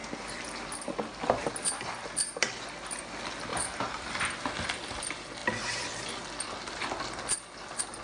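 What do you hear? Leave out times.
Wooden spatula stirring and turning potato and aubergine curry in a non-stick wok, with irregular knocks and scrapes against the pan over a steady sizzle from the frying.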